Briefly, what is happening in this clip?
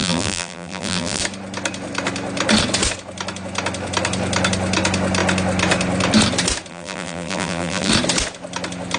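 Associated Chore Boy 2¼ hp hit-and-miss engine running.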